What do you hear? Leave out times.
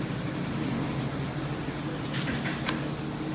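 Red coloured pencil scratching softly on paper as a drawing is coloured in, over a low steady hum.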